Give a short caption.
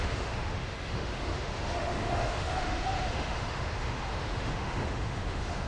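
Steady heavy rumble of wind and road traffic on a moving bicycle's microphone.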